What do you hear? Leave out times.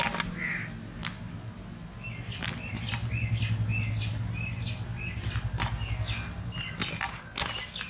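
Pieces of Milkybar white chocolate clicking and tapping against a baking tray as they are broken and laid down by hand.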